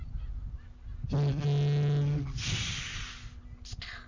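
A loud, steady honk lasting about a second, starting just over a second in, followed straight after by a brief burst of hiss.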